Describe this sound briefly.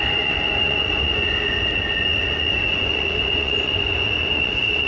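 Long intermodal freight train's wheels squealing as it rounds a sharp curve, over a steady low rumble. Several high squeals hold steady.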